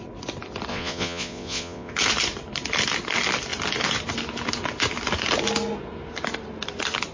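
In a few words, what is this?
plastic bag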